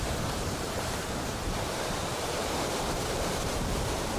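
Sea surf breaking and washing over shoreline rocks, a steady rush of waves, with wind buffeting the microphone.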